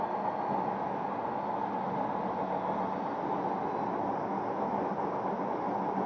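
Running noise heard inside a JR Kyushu 305 series electric train, recorded in motor car MoHa 305-1: a steady, even rumble of wheels and running gear with the train under way between stations.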